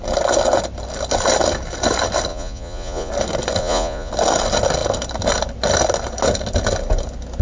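Clear plastic bag crinkling and rustling in irregular crackles as a rolled diamond painting canvas is pulled out of it. Near the end a steady low hum comes in suddenly.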